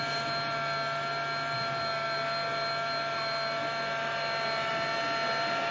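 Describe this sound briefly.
HumminGuru ultrasonic vinyl record cleaner running with its basin empty of fluid, the record spinning: a steady motor whine made of several high tones over a low hum.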